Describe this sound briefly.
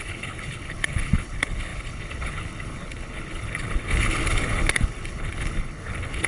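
Mountain bike descending a loose, dry dirt trail at speed: a steady rush of tyre and wind noise, broken by frequent sharp clacks and rattles as the bike hits bumps.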